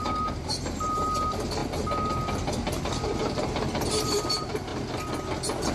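Caterpillar crawler dozer's diesel engine running steadily while its reversing alarm beeps about once a second, the beeps growing fainter in the second half, over a clatter of the steel tracks working through dirt.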